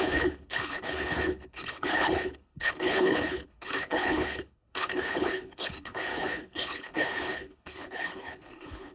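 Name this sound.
file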